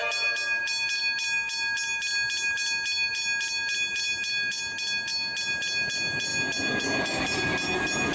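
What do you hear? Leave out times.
Westinghouse Hybrid level-crossing bell starts suddenly and rings rapidly and continuously, a fast stream of strikes with several steady ringing tones.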